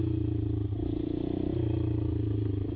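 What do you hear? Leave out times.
Honda XR200's air-cooled single-cylinder four-stroke engine running at low speed under a light throttle, heard from on board the bike.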